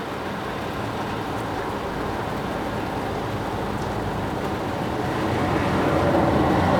Soundscapes > Urban
A evening recording from a semi-open window perspective.
ambience, cars, field-recording, gentle-wind, rain, resedential